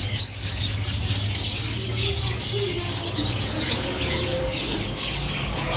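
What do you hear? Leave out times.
Many caged small parrots, lovebirds and cockatiels among them, chirping and squawking together in a dense, continuous chatter, over a low steady hum.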